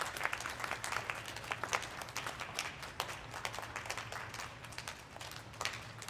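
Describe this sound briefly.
Audience clapping in unison to a fast, steady beat, ringing in a large hall.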